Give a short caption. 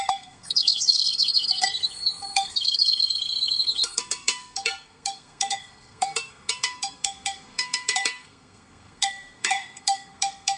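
Small metal percussion, a rack of tuned metal pieces struck with sticks in irregular, clinking strikes that ring briefly at one pitch.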